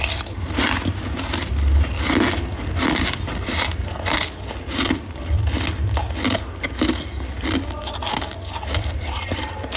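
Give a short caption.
Close-miked biting and chewing of freezer frost.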